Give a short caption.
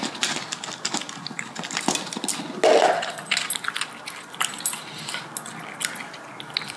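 A pug nosing at a small plastic cup of cereal on a wooden floor: scattered clicks, rattles and scrapes.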